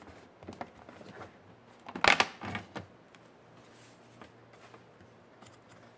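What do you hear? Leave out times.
Lenovo IdeaPad Flex 14IWL bottom cover being handled and pried off its snap clips: scattered clicks and snaps.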